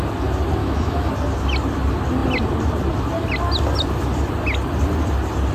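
Francolin (teetar) chick peeping: about half a dozen short, high peeps spread through the middle seconds, over a steady low rumble.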